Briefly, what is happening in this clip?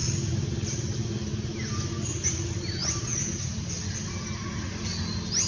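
A motor engine running steadily.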